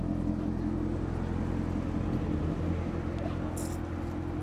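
Chevrolet Corvette C7's V8 running steadily at low revs as the car rolls slowly, with a short hiss about four seconds in.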